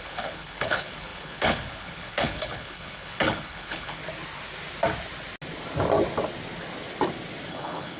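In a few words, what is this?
bamboo chopping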